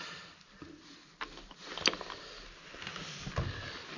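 Loose rubble and broken tile fragments being handled and shifted, with light scrapes and a few small knocks, the sharpest about halfway through.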